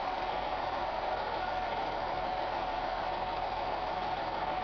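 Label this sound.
diesel engine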